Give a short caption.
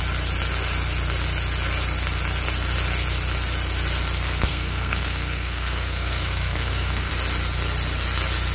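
Hobart Handler 125 flux-core MIG welder striking its arc on quarter-inch steel plate.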